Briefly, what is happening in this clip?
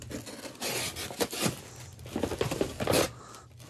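A box cutter slicing and hands tearing open a soft, water-soaked cardboard shipping box, in irregular strokes of ripping and scraping with some crinkling.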